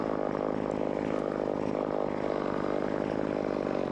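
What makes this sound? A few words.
chainsaw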